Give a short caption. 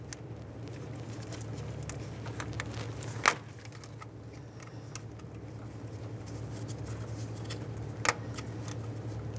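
Spring hose clamp on a coolant hose being squeezed and slid along with hose clamp pliers: light handling clicks and four sharp metallic snaps spread through, over a steady low hum.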